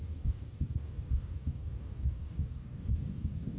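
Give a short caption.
A woman's heartbeat heard through a stethoscope chestpiece pressed on her skin: steady, evenly spaced low thumps over a faint low hum.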